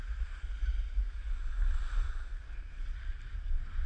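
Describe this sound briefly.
Wind buffeting the microphone of a helmet camera as a low rumble, over the steady hiss of snowblades sliding and scraping on packed snow.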